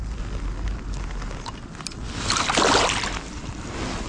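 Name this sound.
fish splashing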